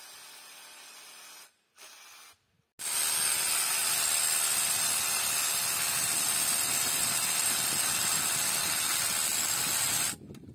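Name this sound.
power drill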